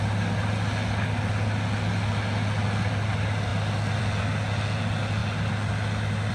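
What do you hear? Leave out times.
Combine harvester running steadily while picking corn: a constant heavy diesel drone with a thin steady whine above it.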